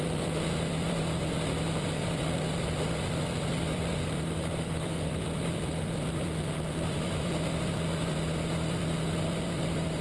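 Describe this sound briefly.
Cessna 152's four-cylinder Lycoming O-235 engine and propeller running steadily at climb power, heard from inside the cabin.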